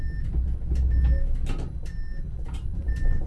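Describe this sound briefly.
Vario low-floor tram running over rails, heard from the driver's cab: a heavy low rumble with sharp clicks and knocks from the wheels over rail joints and points.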